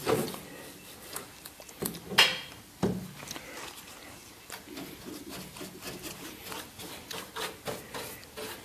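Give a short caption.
Resin being worked onto a fiberglass trunk lid by hand: rubbing and dabbing of the applicator with scattered light knocks and clacks from the plastic resin tray and tool.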